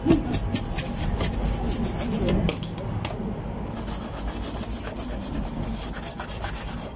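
Toothbrush scrubbing dust off the plastic top cover of a PS4 Slim: a quick run of scratchy strokes and clicks, turning into steadier brushing from about halfway on.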